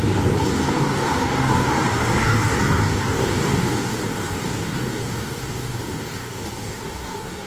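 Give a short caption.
Engine of a rigid inflatable tour boat running at speed as it passes, with the rush of spray and wake.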